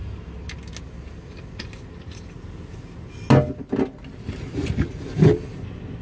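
Knocks from kitchen items being handled: a sharp knock with a brief ring a little past halfway, then a few lighter clunks as a capped vinegar bottle is put away and a glass iced-tea pitcher is picked up and uncapped.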